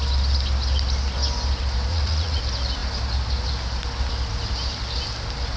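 Outdoor ambience: a steady low rumble with dense, faint high-pitched chirping in the background and an occasional click.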